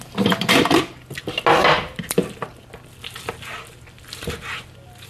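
Metal knife blade knocking and scraping on a wooden cutting board as slices of seitan are scooped up: a few sharp knocks in the first two seconds, then fainter taps and scrapes.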